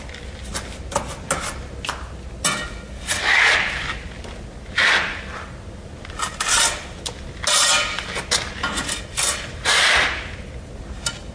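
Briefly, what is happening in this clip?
Bricklayer's steel trowel scraping mortar against bricks and joints while filling in the joints of cut skewback bricks, in short irregular strokes.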